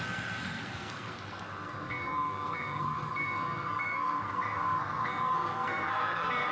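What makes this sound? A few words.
crossing bell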